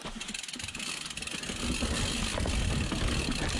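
Mountain bike riding down a dirt forest trail: tyres rolling over the ground, with fast clicking and rattling from the chain and drivetrain. From about one and a half seconds in there is a heavier rumble with a few knocks as the bike goes over rough ground.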